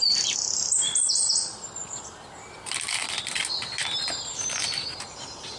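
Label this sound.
bird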